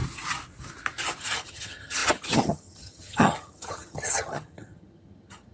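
Sheets of patterned scrapbook paper rustling as they are handled and turned over by hand, in several short papery bursts that die away about a second before the end.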